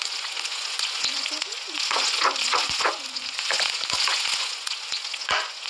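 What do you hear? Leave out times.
A steady frying sizzle as slime food strips are laid on a griddle and pushed about with a spatula, with scattered clicks and short wet squelches.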